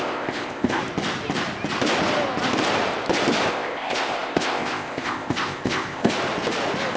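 Fireworks display: a rapid, continuous barrage of bangs and crackling from aerial shells bursting into crackling stars.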